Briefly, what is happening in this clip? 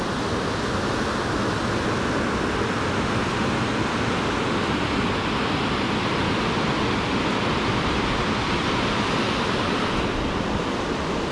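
Ocean surf breaking and washing up the beach in a steady rush, with wind noise on the microphone.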